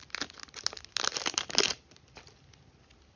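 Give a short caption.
Plastic zip-top bags crinkling and rustling in the hands as soft clay is squeezed out of them, in short irregular bursts.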